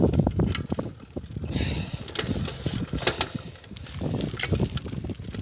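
Wind buffeting the microphone over the tyre and frame noise of a bicycle riding on an asphalt road, swelling and dipping, with scattered sharp clicks and rattles.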